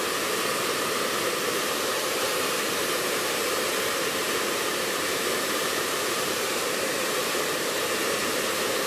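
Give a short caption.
A brief bump.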